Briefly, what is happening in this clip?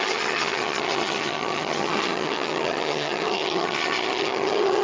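Stock car engines of a racing field lapping the oval at speed. Their pitch rises and falls in slow waves.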